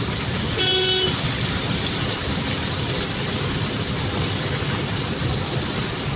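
A vehicle horn gives one short beep about half a second in, over a steady background of outdoor street noise.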